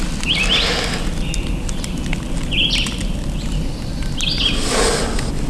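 Footsteps and gear rustling through dry leaf litter, with a songbird repeating a short chirping phrase three times, about every two seconds.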